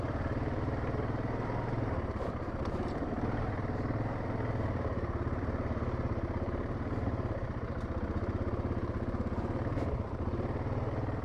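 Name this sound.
ATV engine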